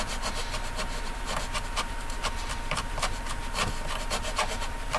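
Small razor saw cutting a notch in a guitar's wooden back reinforcement strip (back graft) with short, quick strokes, about three or four a second.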